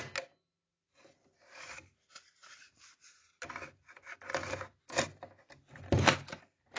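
Mechanical clicks, thunks and rubbing from handling a Unitra MK 433 Automatic cassette recorder: a string of separate sharp knocks, the loudest about five and a half seconds in.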